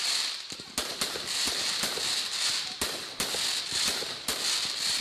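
Aerial fireworks bursting overhead: sharp bangs about two a second at uneven spacing, over a steady hiss.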